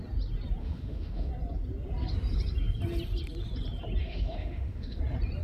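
Outdoor ambience: a steady low rumble with faint, scattered bird chirps over it.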